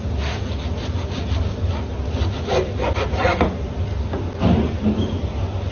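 Serrated bread knife sawing back and forth through crusty pide on a wooden board, followed by crackling of the crust as the cut pieces are pulled apart. A steady low hum runs underneath.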